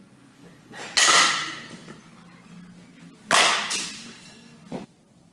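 Softball bat striking a tossed softball twice, about two seconds apart: two sharp cracks, each ringing off briefly. A fainter knock follows about a second after the second hit.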